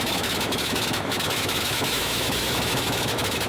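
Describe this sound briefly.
Sopwith Pup's rotary engine starting after a hand-swung propeller.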